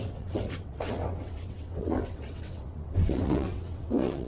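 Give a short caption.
A concrete mixer truck runs steadily while wet concrete slides down its metal chute, with scraping and knocking throughout.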